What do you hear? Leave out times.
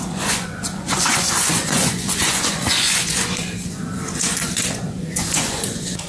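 Taped cardboard parcel being handled and turned over: irregular scrapes, knocks and plastic-tape rustles, over a steady low hum.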